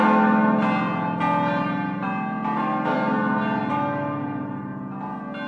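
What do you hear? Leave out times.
A set of large church bells hung in an open bell gate, eight bells weighing from 220 kg to 2800 kg, ringing together in a dense, overlapping peal.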